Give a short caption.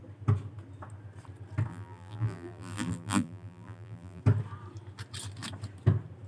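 A small kitchen knife cutting and scraping a small fish over a plate, with scattered sharp clicks of the blade against the fish and plate.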